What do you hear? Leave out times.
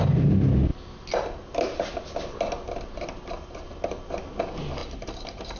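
Small irregular metal clicks and taps as a metal VESA bracket plate and its spigot adapter are handled and fastened on the back of a monitor.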